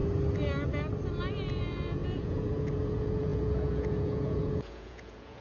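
Loud, steady drone of a jet airliner's engines heard from inside the cabin in flight, with a steady hum running through it. It cuts off suddenly about four and a half seconds in.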